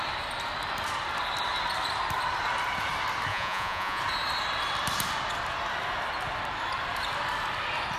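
Volleyballs being hit and bouncing in a large hall full of volleyball courts, over a steady hubbub of players' voices. The sharpest hit comes about five seconds in.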